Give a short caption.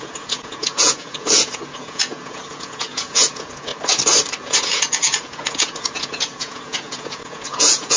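Close-up eating sounds: noodles being slurped and chewed, with chopsticks clicking and scraping against a plate. Irregular short clicks and taps throughout.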